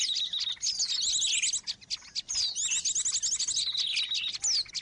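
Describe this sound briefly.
Bird-lure recording of small songbirds calling.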